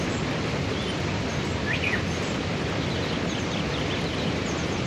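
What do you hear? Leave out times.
Waterfall and river rapids rushing steadily.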